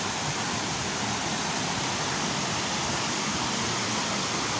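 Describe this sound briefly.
Waterfall pouring over rock slabs into a pool, a steady, even rush of water that does not change.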